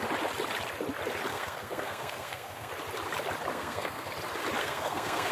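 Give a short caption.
Fast-flowing floodwater rushing and churning, a steady rushing noise.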